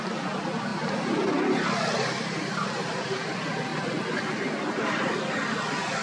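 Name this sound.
traffic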